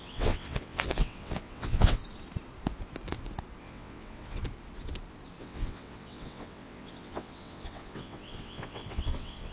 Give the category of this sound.
Soundscapes > Nature